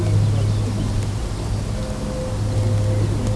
der weg zum garten. gotha, thüringen.
Gotha, Deutschland, 15 June